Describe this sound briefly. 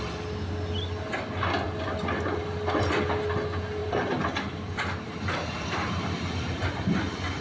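Hitachi hydraulic excavator's diesel engine running steadily under load with a steady hydraulic whine as the machine swings and digs.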